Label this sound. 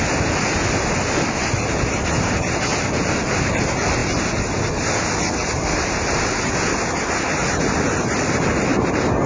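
wind and waves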